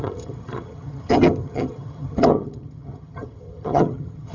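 Metal knocks and scrapes from a Citroën ZX's lower wishbone and new ball joint being pushed down by hand to line the ball joint pin up with the hub carrier. Three louder clunks come about a second and a half, two and a half, and four seconds in.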